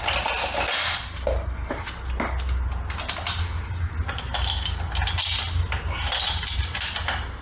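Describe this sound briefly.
Irregular metal clinks and scrapes as a motorcycle rear axle is worked through the swingarm, axle slider and wheel hub by hand.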